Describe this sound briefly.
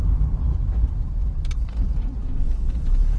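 Car driving slowly through streets: a steady low rumble of engine and tyres.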